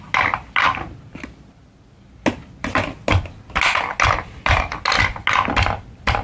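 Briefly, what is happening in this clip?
Wooden balls clattering down the zigzag ramps of a wooden pound-a-ball tower, with hands knocking on its wooden top. Rapid clicks and knocks come in bursts.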